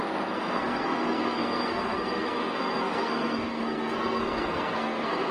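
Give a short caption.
Sanitaire SC679J commercial upright vacuum cleaner, fitted with a Vibra-Groomer II brush roll, running steadily as it is pushed over carpet: an even rush of air with a thin high motor whine.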